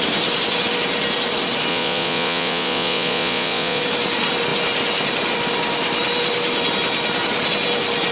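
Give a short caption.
Frick 00 circular sawmill blade cutting through a southern yellow pine log: a loud, steady rush of sawing with a constant tone running through it, over the running power unit that drives the mill.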